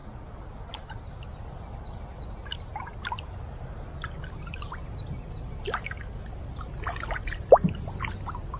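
Small ripples lapping and trickling at the edge of calm, shallow bay water, with one sharper splash about seven and a half seconds in, under a low steady rumble. An insect chirps steadily and high-pitched in the background, about three chirps a second.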